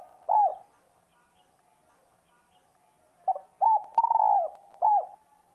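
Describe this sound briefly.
Spotted dove (Streptopelia chinensis) cooing in a clear, whistle-toned voice.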